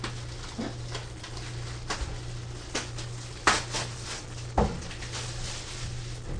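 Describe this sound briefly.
Kitchen handling noises: a handful of sharp knocks and thuds from cupboards and items on the counter, three of them louder, spread through, over a steady low hum.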